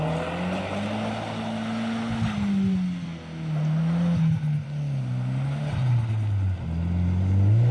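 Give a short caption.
Audi TT 225 hp's turbocharged 1.8-litre four-cylinder, breathing through a single LRS silenced rear-box exhaust, revving up and down over and over as the car is driven.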